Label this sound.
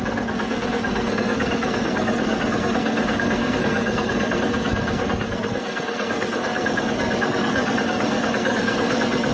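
train compressor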